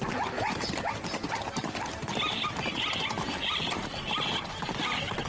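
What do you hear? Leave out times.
A zebra struggling under a lion's attack: hooves thudding and scuffling.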